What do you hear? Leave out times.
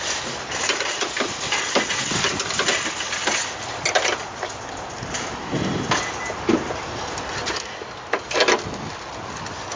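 Steel wrenches clicking and clinking on a car battery's hold-down bolt and strap as the bolt is worked loose, in short irregular metallic knocks.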